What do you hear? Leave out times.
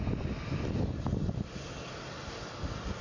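Twin-turbine helicopter starting up.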